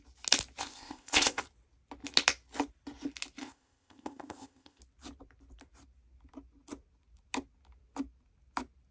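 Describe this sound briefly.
Glossy slime being poked, squeezed and kneaded by hand: wet squelching with irregular runs of sharp crackling clicks and pops.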